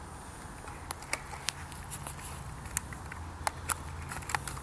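Scattered small plastic clicks and ticks as hands work the clips and plastic canopy of a Blade CX2 RC helicopter, which are hard to get off, over a low steady background rumble.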